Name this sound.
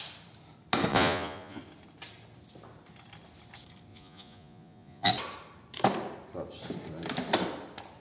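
compressed air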